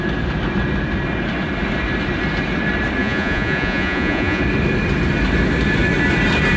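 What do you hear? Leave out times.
An R46 subway train pulls away.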